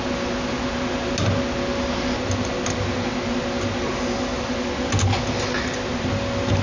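Small metal screws clicking and tapping against an aluminium carriage clamp as they are set in and started by hand, a few scattered clicks with a small cluster near the middle, over a steady low hum.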